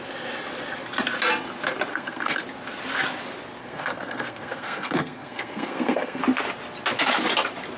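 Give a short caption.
Scattered metal clicks, clinks and knocks of a PC power supply being taken apart by hand with a screwdriver: tool, screws and sheet-metal case knocking together.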